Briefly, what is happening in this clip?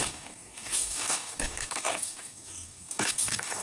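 Steel spade chopping and scraping into stony soil, with dirt thrown aside. The strikes come in an irregular string.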